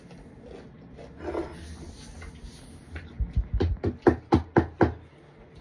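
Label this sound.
chewing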